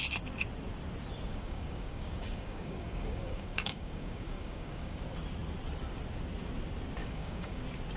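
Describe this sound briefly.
Insects droning steadily at a high pitch outdoors, with a few faint short chirps. Scattered clicks and knocks from handling the multimeter leads and alligator clips come through it.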